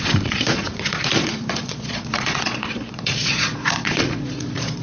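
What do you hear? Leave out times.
Tarot cards being shuffled and handled: a run of quiet, irregular clicks and crinkly snaps.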